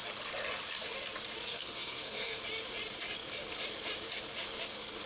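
Steady hiss of an old videotape recording, with a few faint clicks.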